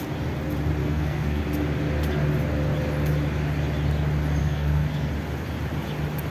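A low, steady motor hum that comes in about half a second in and fades near the end, over faint outdoor background noise. A sharp click at the very start.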